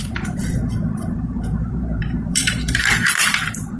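A coin clicking and rattling against metal as it goes into a vending machine's coin acceptor: a quick cluster of sharp metallic clicks between about two and a half and three and a half seconds in. A steady low hum runs underneath.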